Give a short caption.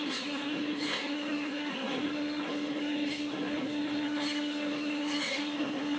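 Electric band-saw meat cutter running with a steady motor hum, with scattered sharp clicks as pieces of meat are fed through the blade.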